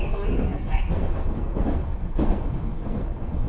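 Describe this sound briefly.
Meitetsu 4000 series electric train running at speed, heard from inside the car: a steady, loud rumble of wheels on rail with rapid clicks and knocks from the track.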